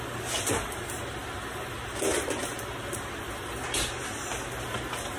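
Three short, light knocks of things being handled in a kitchen, spaced about a second and a half apart with the middle one loudest, over a faint steady low hum.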